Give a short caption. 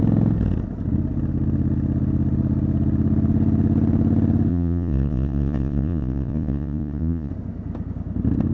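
Triumph Scrambler 1200 XC's 1200 cc parallel-twin engine running under way in city traffic.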